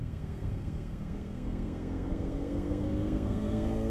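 Bajaj Pulsar NS200's single-cylinder engine running while riding, over a steady low rumble. About halfway in it accelerates, its note rising steadily.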